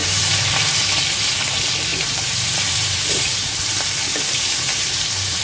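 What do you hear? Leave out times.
Pigeon pieces sizzling steadily in oil in a frying pan, being lightly fried, while a spatula stirs and turns them with scattered scrapes and knocks against the pan.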